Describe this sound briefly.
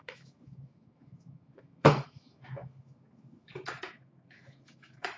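Hands handling hockey trading cards and their packaging at a counter.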